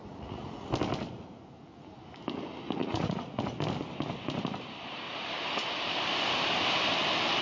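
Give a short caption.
Fireworks display.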